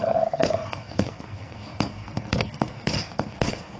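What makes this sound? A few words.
taps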